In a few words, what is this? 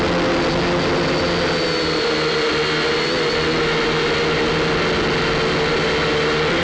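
quadcopter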